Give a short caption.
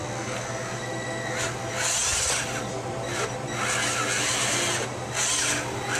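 Electric drive motors and gearboxes of a Bruder Caterpillar toy bulldozer converted to radio control, whirring in repeated short runs as it drives, over a steady low hum.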